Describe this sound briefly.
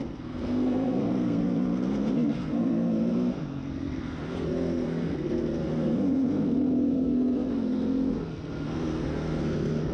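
A 2008 KTM 250 SX-F dirt bike's single-cylinder four-stroke engine, heard up close on the bike, revving up and easing off again and again as it rides a rough dirt trail.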